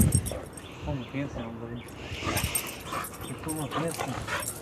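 Excited pit bull whimpering and whining in greeting, with soft voices alongside. A loud low thump comes right at the start.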